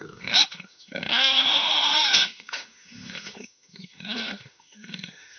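Domestic pigs grunting in a pen, with one loud, harsh squeal about a second in that lasts about a second.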